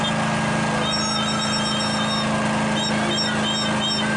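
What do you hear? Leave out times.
Car engines idling, a steady low hum.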